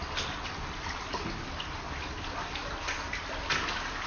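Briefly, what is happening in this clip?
Shallow water trickling along the floor of a corrugated-iron culvert, with irregular splashing footsteps as people wade over the corrugated sheets.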